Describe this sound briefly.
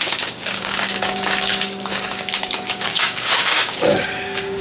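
Small hard plastic parts being handled.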